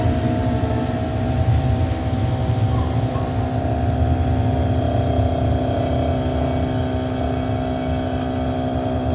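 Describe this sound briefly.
DC motor of a homemade table saw running with no load, a steady whine over a low rumble as the blade spins freely.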